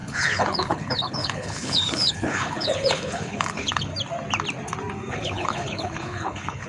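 Young chicken peeping: short high-pitched chirps, several a second, with a few light taps mixed in.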